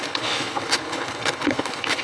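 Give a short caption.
Scattered light clinks, taps and clatters of stainless camp cookware and a plastic coffee press being handled, over a steady faint buzz.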